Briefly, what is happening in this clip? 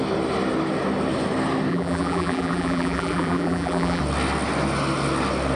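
C-130 Hercules four-engine turboprop running, its engines and propellers droning steadily.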